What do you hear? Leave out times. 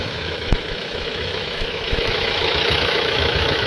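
An engine runs steadily on a pickup fitted with a locust-spraying gun, under a constant hiss.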